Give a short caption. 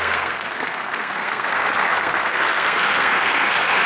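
Audience applauding, with a clapping hand close by.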